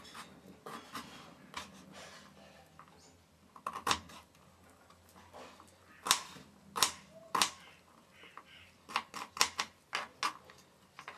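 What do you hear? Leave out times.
Kitchen knife cutting and chopping beetroot on a cutting board.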